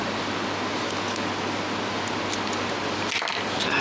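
Small handling sounds of fishing tackle over a plastic cutting board: a few faint ticks, then a sharp click a little past three seconds in and a smaller one near the end, over a steady room hum.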